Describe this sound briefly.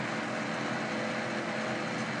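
Truck engine running with its hydraulic pump driving the Palfinger hooklift, a steady drone and hum as the hook arm works the tipped dumpster container.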